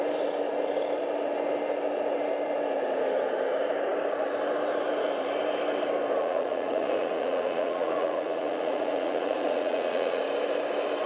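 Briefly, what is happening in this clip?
Hydraulic pump of a large RC Liebherr excavator running under load as it digs and swings through heavy mud: a steady whir whose pitch sags slightly now and then as the load changes.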